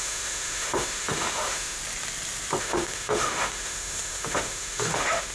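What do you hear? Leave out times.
Prawns sizzling in a frying pan while a spatula stirs and tosses them, with irregular clicks and scrapes of the spatula against the pan.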